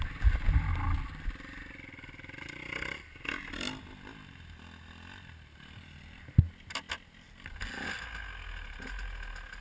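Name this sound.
motorcycle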